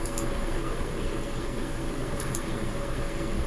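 Computer mouse button clicks: two quick pairs of faint clicks about two seconds apart, over a low steady room hum.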